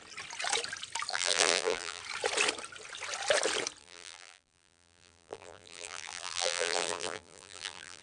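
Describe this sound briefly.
Water trickling and gurgling in uneven surges.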